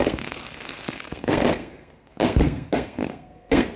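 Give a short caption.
Aerial fireworks going off in quick succession: loud bangs of shells bursting, mixed with crackling.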